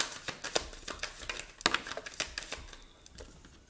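Tarot deck being shuffled by hand: a rapid run of card clicks for about three seconds that thins out near the end as a card is drawn and laid down.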